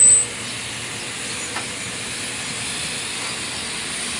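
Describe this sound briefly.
An engine running steadily with a low, even hum and a light hiss.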